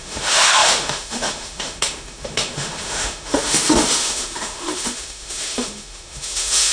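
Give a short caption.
A cardboard shoebox is slid and handled.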